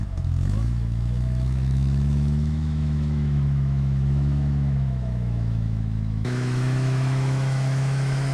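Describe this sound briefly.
A UAZ off-roader's engine revving hard under load as it climbs a muddy slope. Its pitch rises and falls in long swells several times as the driver works the throttle.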